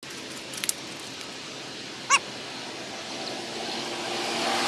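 A single short dog bark about two seconds in, over faint outdoor background. Toward the end a passing vehicle's noise swells.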